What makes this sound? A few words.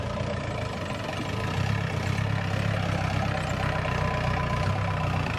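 jeep engine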